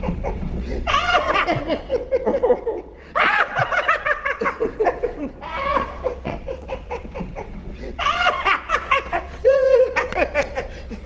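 A man laughing on stage in about five separate bouts, each a second or so long, with short gaps between them.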